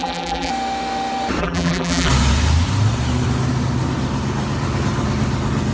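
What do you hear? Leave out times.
Junkyard 4.8L LS (LR4) V8 on an engine dyno, fitted with a Brian Tooley Racing Truck Norris NSR cam on its old stock low-lift valve springs.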